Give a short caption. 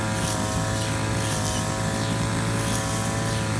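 Small engine of a shoulder-strap brush cutter running steadily as it cuts grass.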